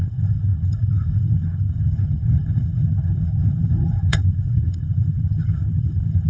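Steady low rumble of a 2017 Hyundai Tucson diesel heard from inside the cabin while driving slowly in second gear of its seven-speed dual-clutch gearbox. A faint whine stops with a click about three and a half seconds in, and the revs fall near the end as the gearbox shifts up to third.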